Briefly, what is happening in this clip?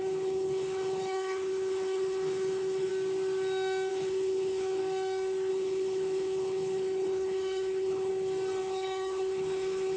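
CNC router spindle motor running at high speed with a steady high-pitched whine, its bit cutting into a wooden board with a rougher cutting noise underneath that rises and falls as the bit moves.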